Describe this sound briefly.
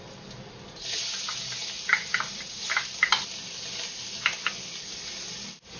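Chopped raw pork frying in hot oil in a metal wok, with a wooden spatula stirring it and knocking against the pan.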